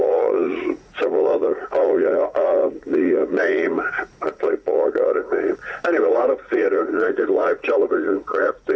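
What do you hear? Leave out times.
Speech only: a man talking continuously over a telephone line, the sound narrow and thin.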